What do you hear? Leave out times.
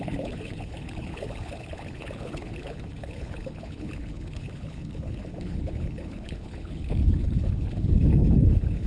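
Small ornamental fountain's water splashing and trickling steadily into its stone basin.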